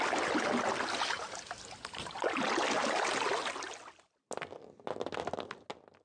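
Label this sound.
water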